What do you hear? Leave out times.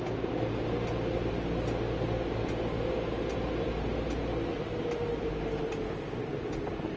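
Steady hum of a car's air-conditioning blower and running engine, heard inside the cabin.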